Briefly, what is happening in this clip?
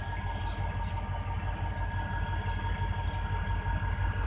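Diesel locomotive engine running steadily, a deep continuous rumble with a few steady whining tones over it.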